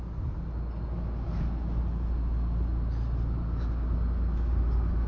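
Diesel engine of heavy farm harvest machinery running steadily, a low rumble with no change in speed.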